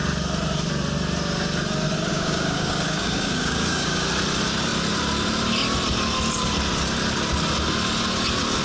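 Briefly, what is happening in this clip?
Go-kart engine running hard, heard from on board, its pitch rising and falling again and again as the kart accelerates out of corners and backs off into them.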